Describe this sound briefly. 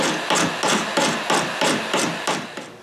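A hand file rasping back and forth across wood in quick, even strokes: a short run of strokes.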